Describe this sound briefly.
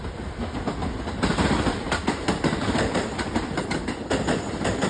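Two New York City Subway trains passing close by each other, their steel wheels clattering over the rail joints with a steady rumble.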